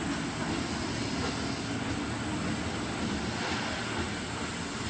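JR 205 series electric train moving along the platform with a steady rumble of motors and wheels on the rails.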